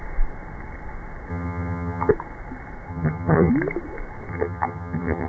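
Muffled, quiet sloshing and small splashes of shallow lake water as a released largemouth bass swims off, with a few faint clicks.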